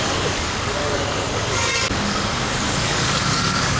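Street ambience: road traffic running steadily, with people's voices in the background and a short higher-pitched sound just before two seconds in.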